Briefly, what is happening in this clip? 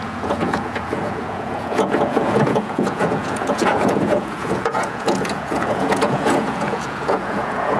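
The front door latch assembly of a 2005–2010 Honda Odyssey being worked back into the door's sheet-metal cavity: repeated clicks and knocks of metal parts against the door, over a continuous noise.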